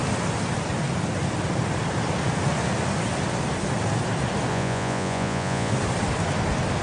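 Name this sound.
rain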